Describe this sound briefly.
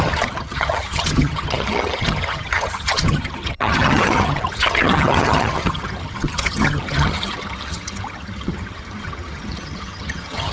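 Kayak paddle strokes dipping and splashing in a shallow river, with water rippling around the hull.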